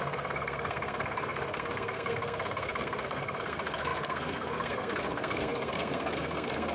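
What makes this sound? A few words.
tractor engine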